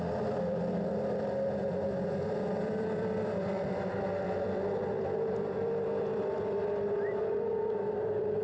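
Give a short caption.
Engines of a pack of small open-wheel dirt-track race cars running hard together, several engine notes rising and falling as the cars work around the oval.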